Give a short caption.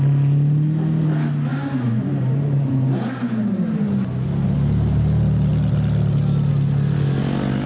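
Supercar engines: a Lamborghini Aventador's V12 revving in rising and falling blips as it pulls away.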